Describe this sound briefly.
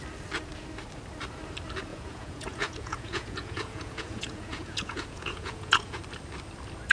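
Close-up eating sounds: chewing and crunching of raw lettuce wrapped around rice noodles.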